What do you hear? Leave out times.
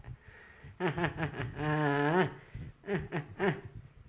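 A man's voice making wordless playful sounds to a cat in several short bursts.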